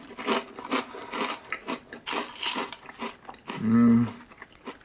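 Lorenz Crunchips potato chips being chewed in the mouth, a quick run of crisp crunches for the first three seconds or so. A short hummed 'mm' comes about four seconds in.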